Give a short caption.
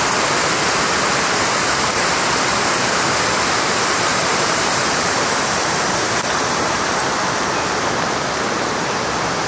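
Steady rushing of a river.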